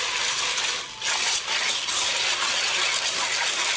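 Snail shells clattering against each other and the metal pot as a hand scrubs them in water, with water sloshing: snails being washed before cooking. The scrubbing pauses briefly about a second in.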